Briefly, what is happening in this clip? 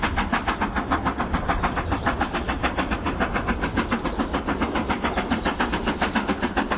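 BR Standard Class 7 'Britannia' 4-6-2 steam locomotive No. 70000 approaching at speed.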